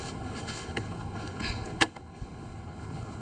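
Plastic headlight assembly being handled and its bulb socket twisted loose at the back of the housing, with light scrapes and one sharp click about halfway through, over a steady low background rumble.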